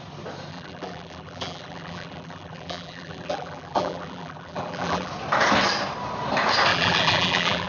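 Metal knocks a few times against a wok over a steady fan hum, then loud sizzling in the wok starts about five seconds in.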